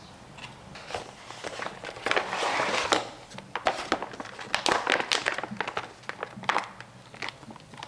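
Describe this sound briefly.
Kitchen handling sounds as frozen croissants are unpacked: a cardboard carton and plastic bag rustling, with scattered light knocks and clicks as pieces are set on a wooden plate.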